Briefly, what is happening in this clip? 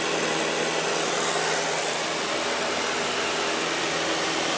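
Piston engine and propeller of a 1960s four-seat light airplane, heard inside the cabin in flight: a loud, steady drone.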